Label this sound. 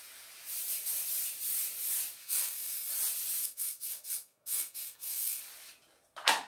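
aerosol spray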